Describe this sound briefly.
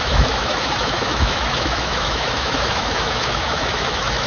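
Mountain stream rushing over rocks: a loud, steady rush of water.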